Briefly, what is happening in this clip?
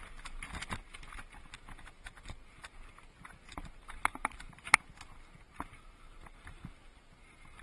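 Mountain bike rattling and clattering over a rocky desert trail.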